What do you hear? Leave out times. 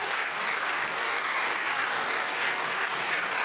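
Audience applauding in a concert hall.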